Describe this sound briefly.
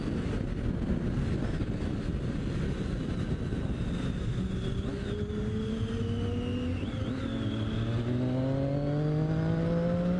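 Sport motorcycle's engine running at road speed under a heavy rush of wind and road noise, its pitch holding and shifting with the throttle.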